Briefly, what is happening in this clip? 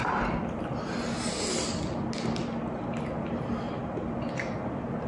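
Raw red (purple) cabbage leaves crackling as they are torn by hand, in a few short crisp bursts, with quieter eating sounds between.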